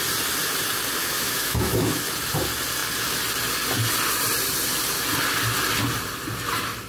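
Diced chicken and shredded cabbage sizzling in a hot pressure cooker pot as they are stirred with a silicone spatula, with a sharp knock about one and a half seconds in and a few softer knocks after it. The sizzle gets quieter near the end.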